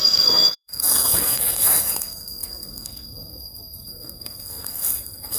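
A steady, high insect drone that cuts off abruptly just under half a second in. Then comes rustling and footsteps through undergrowth and leaf litter, loudest briefly at first and then softer, with a fainter insect tone underneath.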